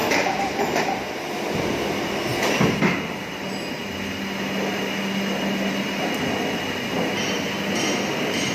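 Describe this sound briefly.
Injection moulding machine running through a moulding cycle.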